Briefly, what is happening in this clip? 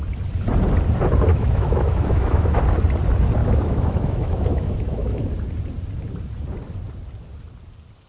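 A long roll of thunder with rain.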